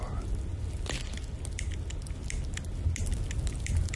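A few short, faint close-miked clicks, the clearest about a second in, over a steady low hum.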